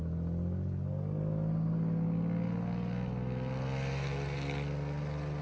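Ford F-150's 3.7-litre V6 on cat-back straight pipes with no mufflers, pulling under moderate acceleration: the engine note climbs steadily, then drops suddenly near the end at a gear change.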